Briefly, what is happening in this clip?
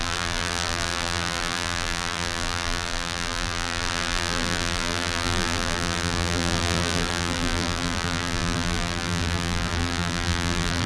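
Heavy rain falling steadily, with several low rolls of thunder.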